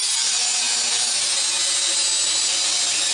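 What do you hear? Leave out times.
Angle grinder starting up and cutting through a forged spring-steel rail clip: a steady high motor whine over harsh, hissing metal-cutting noise.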